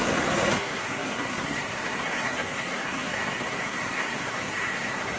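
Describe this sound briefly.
Military rotorcraft, CH-53E Super Stallion helicopters and MV-22B Osprey tiltrotors, running on the ground with their rotors turning: a steady rush of rotor and turbine-engine noise.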